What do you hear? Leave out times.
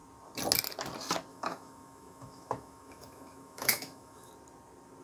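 Scattered light clicks and rustles of small objects being handled.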